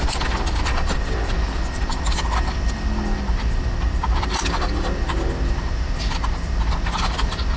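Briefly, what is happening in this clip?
Plastic dash trim and connectors of a Ford F-550 being handled and fitted back into place, giving scattered clicks and knocks, with keys jingling on the ring hanging from the ignition.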